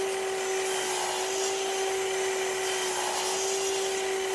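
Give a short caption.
Festool Kapex KS 120 sliding miter saw running at full speed with a steady whine.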